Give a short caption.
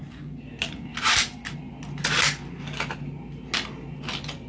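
Scattered plastic clicks as Beyblade Burst tops are fitted to their launchers.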